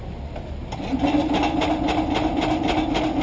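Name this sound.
car engine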